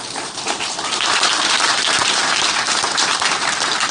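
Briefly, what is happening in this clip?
Audience applauding.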